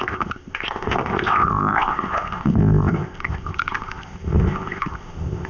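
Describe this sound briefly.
Water gurgling and sloshing in uneven bursts, swelling and fading throughout.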